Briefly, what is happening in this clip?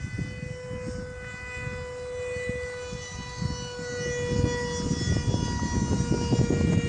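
Ducted fans of a giant-scale Boeing 737-300 RC model whining in flight: one steady high whine with many overtones and slight shifts in pitch.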